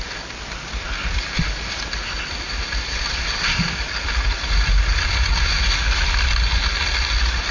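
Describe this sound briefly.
Skis sliding and scraping over groomed snow, with wind rumbling on the microphone.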